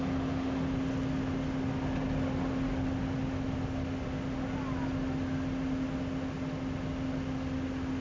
Fengshan Station - Construction noise
Square in front of the station, Sony Hi-MD MZ-RH1, Rode NT4
高雄市 (Kaohsiung City), 中華民國, 25 February 2012, ~14:00